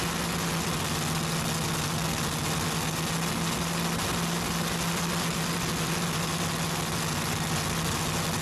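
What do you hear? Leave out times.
Light-modified pulling tractor's engine idling steadily.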